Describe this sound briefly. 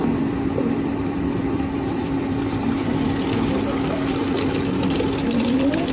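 Cooked macaroni and its cooking water poured from a pot into a perforated steel colander, the water splashing and draining through steadily.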